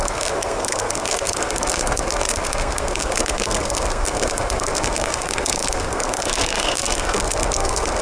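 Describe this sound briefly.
Hand pruning shears snipping woody shrub stems, with irregular crackling and ticking of twigs being handled, over a low wind rumble on the microphone.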